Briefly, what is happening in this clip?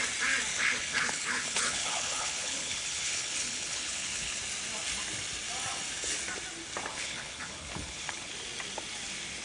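Fish and sponge-gourd curry sizzling and bubbling in an aluminium pot over a wood fire just after water has been added, with a spatula stirring it; the sizzle slowly dies down.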